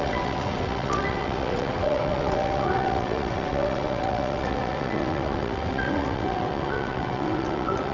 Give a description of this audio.
Gare de Lille Flandres - Département du Nord, Ambiance intérieure, ZOOM H3VR